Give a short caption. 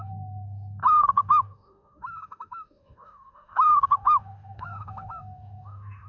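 Zebra dove (perkutut) cooing.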